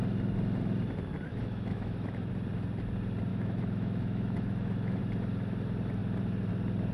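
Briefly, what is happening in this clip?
Motorcycle engine running at a steady road speed, picked up by a camera on the chin of a full-face helmet.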